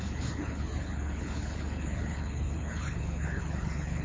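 A steady low rumble with no clear events in it, the kind made by wind on the microphone or distant traffic.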